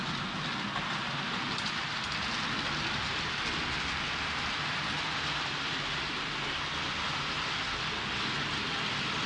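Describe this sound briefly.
H0-scale model train hauling passenger coaches along sectional track: a steady rushing rattle of the wheels on the rails over a low motor hum.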